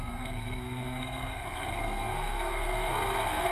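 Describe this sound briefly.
Ferrari 458 Challenge's V8 engine heard from inside the cockpit, revving up through the gears in repeated rising climbs and dropping back on downshifts.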